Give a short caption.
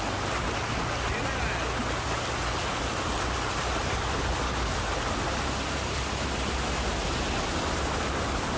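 Steady rush and splash of water thrown up by a Jeep's front tyre as it drives through a flooded dirt track, with a low rumble underneath.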